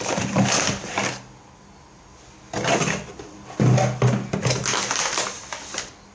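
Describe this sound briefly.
Cardboard box flaps and plastic pouches rustling and crinkling as they are handled and pulled from a box, in three stretches of irregular rustles and clicks with short pauses between.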